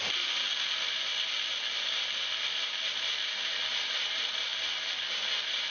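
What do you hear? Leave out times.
Personal bullet blender running on fresh ginger chunks and water: a click.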